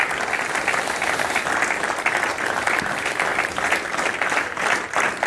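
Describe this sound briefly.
Audience applauding, many hands clapping steadily.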